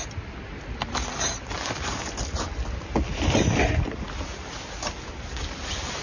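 Metal poles of a folding fabric pet fence clinking and rattling as it is pulled from its carry bag and set down on gravel, with fabric rustling as it is unrolled. A louder clatter comes about three and a half seconds in.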